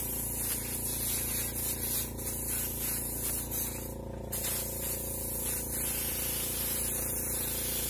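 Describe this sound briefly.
Siphon-cup compressed-air spray gun hissing steadily as it sprays primer.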